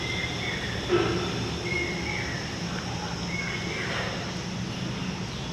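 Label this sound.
bird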